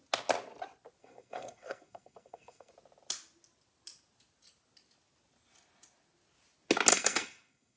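Clicks and rattles of small hard objects being handled, ending in a quick run of ticks that come ever closer together, like a small piece rattling to rest. Later come two short scraping or rustling noises about a second apart.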